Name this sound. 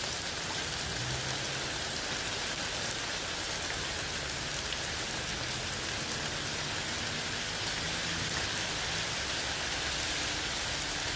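rain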